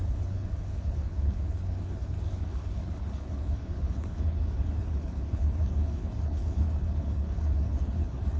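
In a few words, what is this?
car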